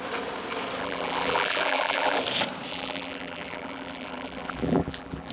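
Longboard wheels sliding sideways across asphalt: a loud rushing hiss about a second in that lasts around a second, over the steady sound of the wheels rolling. A few sharp thumps and knocks come near the end.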